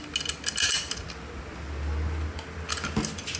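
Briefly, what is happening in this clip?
A handheld power drill run in short bursts.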